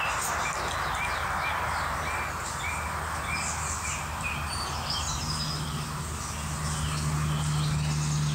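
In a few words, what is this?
birds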